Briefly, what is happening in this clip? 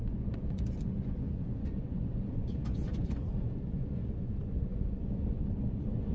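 A vehicle driving on a dirt road, heard from inside: a steady low rumble of engine and tyres, with a few brief sharp clicks.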